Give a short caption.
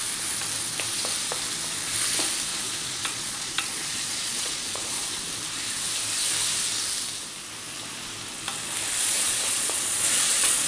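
Chicken strips, onion, ginger and garlic sizzling in hot sesame oil in a wok on high heat, stirred with a wooden spoon that now and then clicks against the pan.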